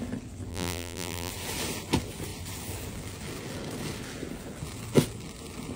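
A soapy, saturated sponge squeezed by a gloved hand over a sink of suds: quiet wet squelching and foamy crackle, with liquid running out. Two sharp clicks stand out, the louder one near the end.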